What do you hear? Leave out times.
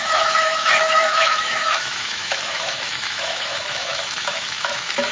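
Butter and minced garlic sizzling and bubbling in cast-iron skillets as tongs stir it around the pans.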